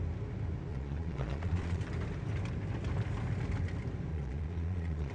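Steady low rumble of a vehicle's engine and tyres heard from inside the cab while it drives along a rough dirt track, with a few light knocks from the bumpy ground.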